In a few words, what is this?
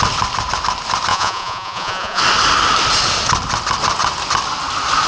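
airsoft gun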